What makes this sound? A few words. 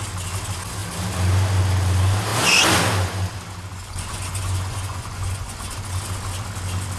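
car engine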